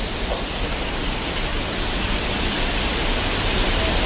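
A steady, even hiss of noise with no distinct events, growing slightly louder over the seconds.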